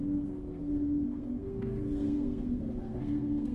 W 14th Ave Pkwy Denver, CO - DAM Yoga: North Building
The Denver Art Museum was hosting a yoga class in the large main room of the North Building